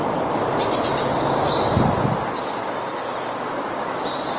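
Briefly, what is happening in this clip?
Small woodland birds calling and singing, many short high chirps scattered throughout, over a steady background rush of noise.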